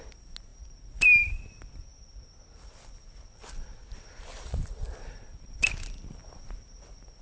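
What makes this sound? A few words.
slingshot launcher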